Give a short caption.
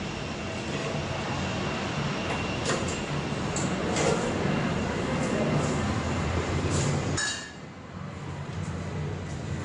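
Beer running under pressure through an automatic bottle filler into a glass bottle, a steady rushing and gurgling flow.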